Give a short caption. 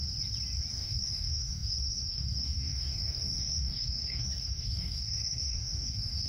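Steady high-pitched insect chorus, continuous and unchanging, over a low rumble, with faint scattered bird chirps and calls now and then.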